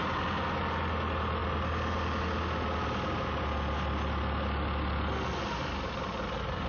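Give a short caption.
Forklift engine running steadily with a deep low rumble while the truck lifts and carries a loaded steel pallet; the engine note shifts slightly a few times.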